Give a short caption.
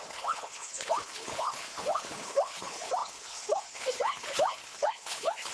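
Water splashing as a person wades out of a shallow muddy stream, with scattered sharp splashes and steps.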